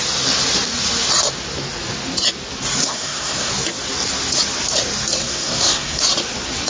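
Diced fresh pineapple and sugar sizzling in a nonstick pan, cooking down into sweetened pineapple. A metal spoon stirs and scrapes it, clicking against the pan at irregular moments.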